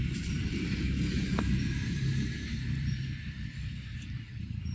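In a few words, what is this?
rumble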